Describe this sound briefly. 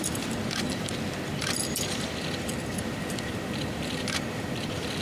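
Metal chain of a kusarigama jingling and clinking as it is swung and whirled. Scattered light metallic clicks come in small clusters over steady room noise.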